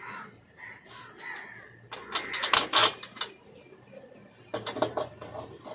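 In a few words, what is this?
animal calls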